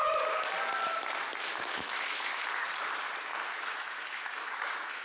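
An audience applauding, dying away gradually.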